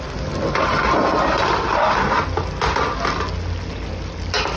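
Shrimp cooking in a skillet of garlic butter sauce while a wooden spoon stirs slowly through them, a scraping, rustling swell in the middle, and two sharp knocks against the pan, one past the halfway point and a louder one near the end.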